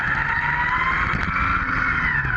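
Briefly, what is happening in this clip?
ECX Revenge Type-E electric RC buggy driving on rough asphalt, heard from a camera mounted on the car. Its brushless motor and drivetrain whine, rising and falling with speed, over a steady rumble of tyres on the road.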